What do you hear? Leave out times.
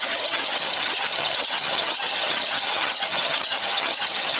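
Automatic incense-stick making machine running: a steady, fast mechanical clatter that goes on without a break.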